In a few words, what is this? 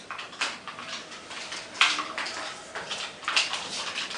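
clicks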